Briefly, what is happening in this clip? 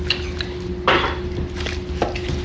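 Mukbang eating sounds.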